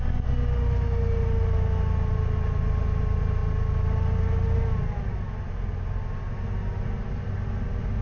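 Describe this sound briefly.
Ford 4.9 L (300 cu in) inline-six idling steadily just after a cold start, heard from inside the cab.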